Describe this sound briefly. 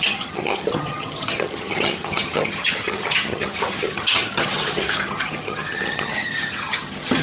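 Eating by hand.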